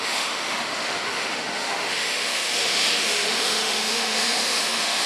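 Several demolition derby cars' engines running and revving together in a loud, steady din; from about two and a half seconds in one engine holds a steady tone above the rest.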